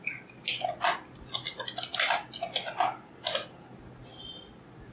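Typing on a computer keyboard: a run of faint, irregular key clicks that stops about three and a half seconds in.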